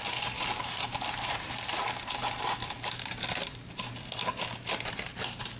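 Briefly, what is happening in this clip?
Wire-mesh screen being pressed into a drilled plastic container: irregular crinkling, scraping and small rattling clicks as the mesh shifts against the plastic.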